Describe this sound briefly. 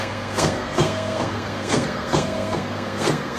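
Morso EH electro-hydraulic mitre guillotine working: a steady machine hum with about eight sharp knocks and cracks at irregular intervals.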